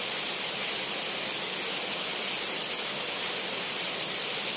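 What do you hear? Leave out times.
Heavy rain falling, a steady even hiss that holds unchanged throughout.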